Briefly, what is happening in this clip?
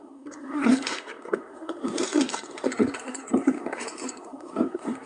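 Things being handled in and pulled out of a refrigerator's pull-out drawer: a series of sharp knocks and clatters.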